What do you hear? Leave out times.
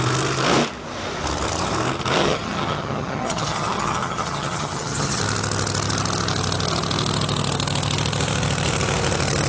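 Supercharged, fuel-injected big-block Chevy V8 of an all-wheel-drive drag truck.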